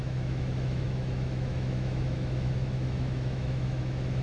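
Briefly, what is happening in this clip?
Cessna 172's piston engine and two-bladed propeller running at steady power, heard from inside the cockpit as a loud, even drone with a strong low hum that holds one pitch throughout.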